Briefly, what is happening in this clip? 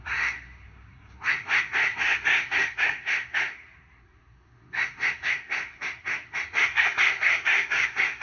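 Acrylic duck call blown in duck quacks. It opens with single, spaced quacks.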